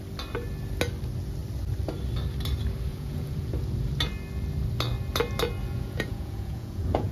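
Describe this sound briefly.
Vadas deep-frying in hot oil in a hammered brass kadhai, sizzling steadily, with scattered clinks and taps from a metal slotted spoon against the pan and a ceramic plate as the vadas are lifted out and set down. A cluster of ringing clinks comes later on.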